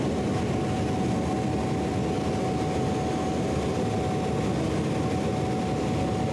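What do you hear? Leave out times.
Gleaner S68 combine harvesting and unloading corn on the go, heard from inside its cab: a loud, steady machinery drone with a thin steady whine.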